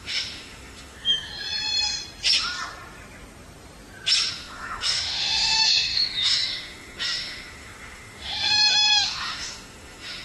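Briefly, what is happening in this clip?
Several forest birds calling faintly.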